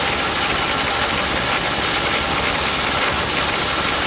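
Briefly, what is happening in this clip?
Ridgid R862311 brushless impact driver hammering steadily at full power as it tries to back off a nut torqued to 500 foot-pounds.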